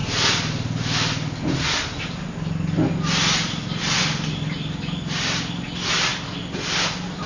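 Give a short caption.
Kittens mewing.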